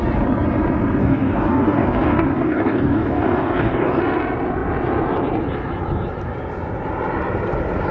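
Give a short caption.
Four Blue Angels F/A-18 Hornet jets passing overhead in formation.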